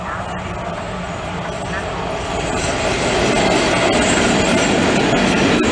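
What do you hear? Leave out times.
Electric-hauled passenger train running past close by.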